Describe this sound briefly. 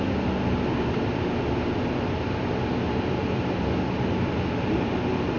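Iveco Crossway LE CNG city bus idling at a stop: a steady natural-gas engine rumble with a constant faint whine.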